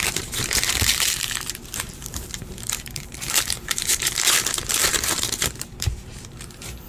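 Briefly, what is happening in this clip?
A stack of glossy trading cards being flipped through by hand.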